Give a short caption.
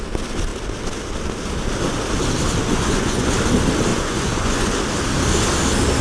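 Motorcycle cruising at highway speed: a steady engine note under heavy wind rush on the microphone.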